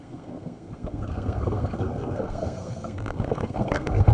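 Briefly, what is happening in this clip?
Scuba diver breathing through a regulator underwater.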